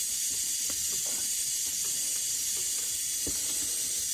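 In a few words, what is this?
hand tools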